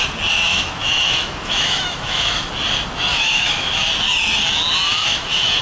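Harsh animal calls repeated in an even pulse, about two a second, with faint whistled bird notes sliding up and down underneath.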